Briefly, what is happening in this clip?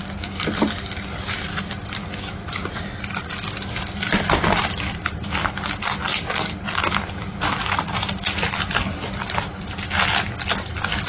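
Clear plastic packaging bag crinkling and crackling in irregular bursts as it is handled and turned over around a boxed microwave flower press.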